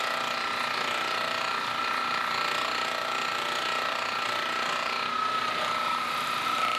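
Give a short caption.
Handheld percussion massage gun running steadily on the body, with a constant high whine over its rapid motor hum.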